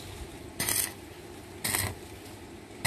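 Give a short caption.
Electric arc welder striking a series of short tack welds on steel.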